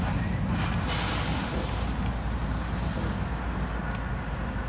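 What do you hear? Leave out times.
Norfolk Southern diesel freight locomotive running slowly with its train, a steady low engine rumble throughout, with several short bursts of hiss.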